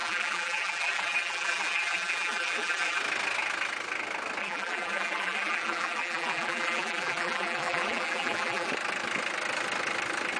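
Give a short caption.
Mitsubishi Pajero's 2.5-litre four-cylinder turbo diesel idling steadily.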